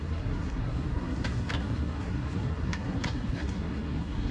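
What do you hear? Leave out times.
Raw eggs cracked by hand one after another against the rim of a large steel frying pan: a run of sharp, irregular taps over a steady low rumble.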